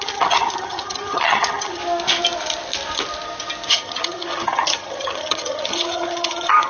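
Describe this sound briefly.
Clay water pots knocking and clinking as they are handled and set down on a wooden stand, a few sharp knocks spread through. Behind them runs a drawn-out, slowly wavering tone.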